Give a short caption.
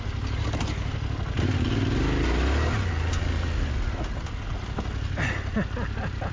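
Yamaha Ténéré 700's parallel-twin engine running under varying throttle on a rough dirt trail, with sharp knocks and clatter as the bike rides over bumps.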